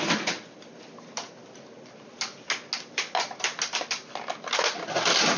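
Hard plastic clicking and clattering from a Nerf blaster and its dart magazine being handled: a scatter of irregular clicks that grows busier and louder near the end.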